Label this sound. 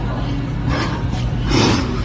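cat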